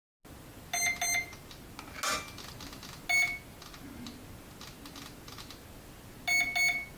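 Flycolor boat ESC giving short programming beeps through the brushless motor: a pair of beeps, a single beep, then another pair, signalling the motor-direction option and its setting. A sharp click about two seconds in is the loudest sound.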